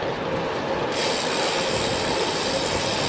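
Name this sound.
fountain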